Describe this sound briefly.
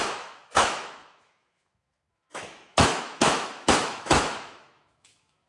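Pistol shots fired in rapid strings of two to about eight.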